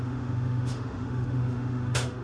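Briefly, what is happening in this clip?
Air spray gun hissing in several short bursts as paint is sprayed, over a steady low machine hum.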